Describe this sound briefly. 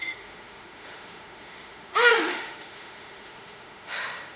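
A woman breathing hard through a set of burpees.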